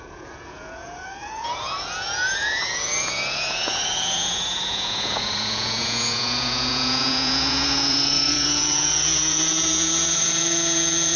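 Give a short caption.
Align T-Rex 550 electric RC helicopter spooling up.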